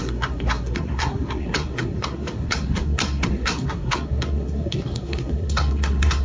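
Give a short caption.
Chinchilla chewing a piece of banana.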